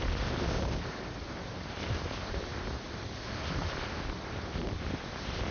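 Strong coastal wind buffeting the microphone with an uneven low rumble, over the wash of surf breaking on the rocks below. A gust swells about half a second in.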